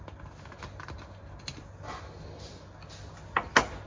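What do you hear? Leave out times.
Kitchen handling of a freshly baked crusty ciabatta loaf as it is cut open: scattered crackly clicks and a few sharp knocks.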